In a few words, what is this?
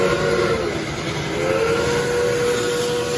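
steam whistle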